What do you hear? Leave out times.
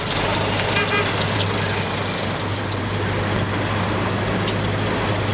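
Heavy diesel engines of a DAF XF95 tipper truck and a Wirtgen W2000 cold milling machine running together, a loud steady low drone while the milling machine's conveyor loads asphalt millings into the truck.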